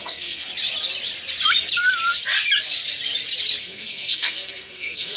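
Many caged birds chirping and squawking at once in a dense, unbroken chatter, with a short whistle about one and a half seconds in.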